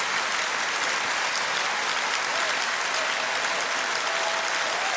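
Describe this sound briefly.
A large audience in a packed hall applauding steadily.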